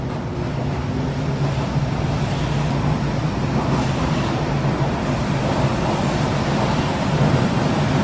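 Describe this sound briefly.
Running noise of a Toei Oedo Line linear-motor subway train heard from inside the car.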